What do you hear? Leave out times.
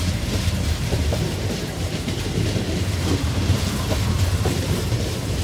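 Venice Simplon-Orient-Express coaches rolling past close by.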